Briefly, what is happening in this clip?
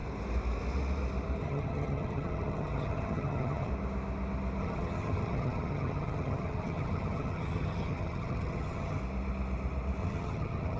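Two EMD GP38-2 diesel locomotives' two-stroke 16-cylinder engines running steadily with a low, even hum.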